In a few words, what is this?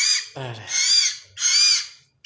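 myna chick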